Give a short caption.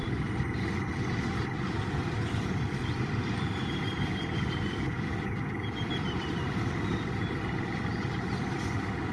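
Steady background rumble.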